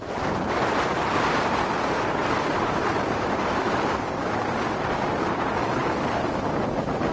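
Wind blowing across the camera microphone, a loud steady rush, with sea surf washing against the rocks underneath.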